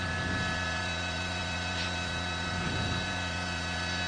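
Steady drone of a helicopter's engine and rotor, with several constant whining tones over a low rumble.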